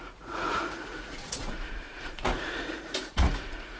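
Footsteps: a handful of dull thuds with sharp clicks, coming about every 0.7 s in the second half.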